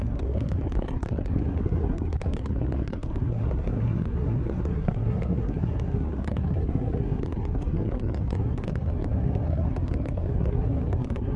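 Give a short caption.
Harley-Davidson Ultra Classic Limited's V-twin engine running steadily on the road, with wind rushing over the microphone and scattered crackles of wind buffeting.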